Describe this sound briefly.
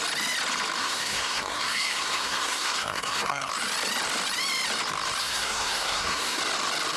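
Power drill boring a hole down through the timber top of a wall, running steadily under load with its pitch rising and falling.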